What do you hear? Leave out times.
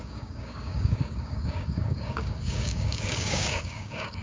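A dog panting and breathing hard after a flirt-pole workout.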